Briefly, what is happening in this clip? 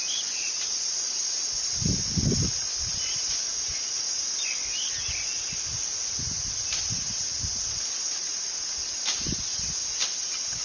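A steady, high insect drone over outdoor ambience, with a few faint chirps and scattered low thumps.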